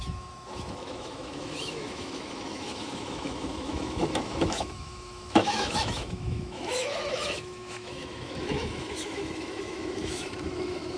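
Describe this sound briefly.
Steady whine of a 6x6 RC rock crawler's electric motor and geared drivetrain as it climbs over rock. Two stretches of tyres scrabbling and the chassis clattering on the stone.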